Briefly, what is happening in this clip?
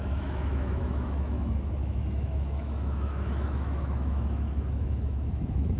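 Road traffic on a busy street, cars and other vehicles passing.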